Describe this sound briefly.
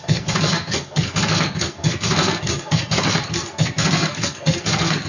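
Electric rotary-drum thick-cigarette filling machine running: its motor hums steadily and its mechanism clacks in a quick, even rhythm as it stuffs tobacco into empty tubes.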